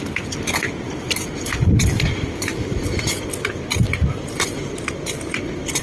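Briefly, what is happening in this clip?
Footsteps crunching and clicking on gravel and paving during a walk.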